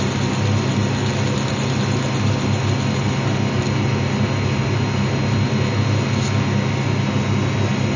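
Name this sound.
steam engine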